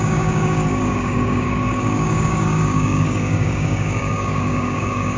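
Tractor's diesel engine running steadily at idle, heard from inside the cab, while it creeps along under load with the power take-off engaged to drive the slurry spreader.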